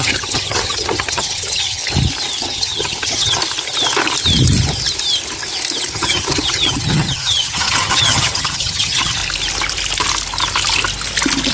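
Running water pouring into a plastic basket of toys, splashing and trickling as a hand stirs the toys in the water, with a few soft thumps.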